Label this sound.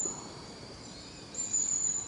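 bird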